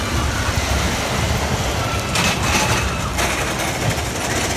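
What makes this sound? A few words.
roller coaster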